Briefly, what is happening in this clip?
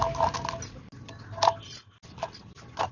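A knife cutting beetroot and other vegetables on a plastic cutting board, heard as many sharp, irregular taps and clicks, with metal bangles on the wrist jingling.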